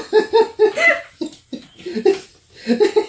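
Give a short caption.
People laughing in rapid ha-ha pulses, in two bouts with a short lull between.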